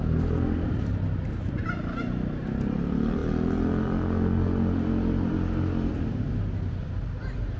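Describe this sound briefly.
Road traffic running steadily.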